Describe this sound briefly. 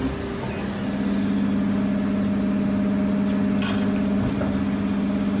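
Injection moulding machine running, its hydraulic drive giving a steady hum.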